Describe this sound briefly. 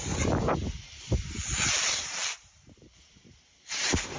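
An aerial firework fired from a rack of mortar tubes.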